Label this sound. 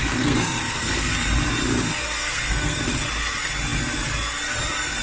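hand mixer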